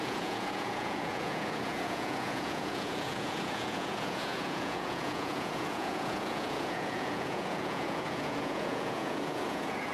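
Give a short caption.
Several go-karts lapping an indoor track: a steady, dense engine drone that fills the hall, with brief higher squeals now and then, typical of kart tyres sliding through the corners.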